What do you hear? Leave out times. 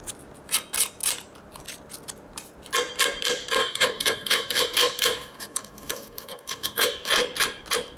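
A small folded piece of sandpaper rubbed by hand over the edge of a wooden frame joint to ease a sharp edge.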